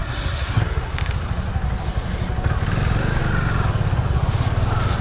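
Motorcycle engine running at idle with a steady, fast pulsing.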